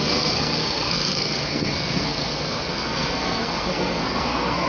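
Highway traffic passing close by: engine and tyre noise of a pickup and heavy trucks on the road, a steady rushing sound that cuts off suddenly near the end.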